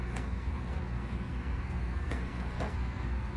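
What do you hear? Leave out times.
A steady low rumble with a few faint, short clicks.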